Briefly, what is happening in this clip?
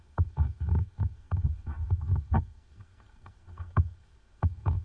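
A quick run of knocks, thumps and rattles on a plastic kayak hull, picked up through the kayak, as gear is handled on board.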